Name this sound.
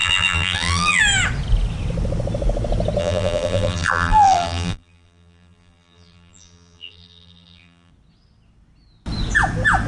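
cacique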